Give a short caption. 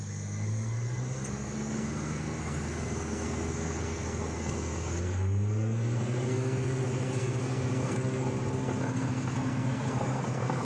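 Single-engine light aircraft's piston engine heard from inside the cabin, running at low power.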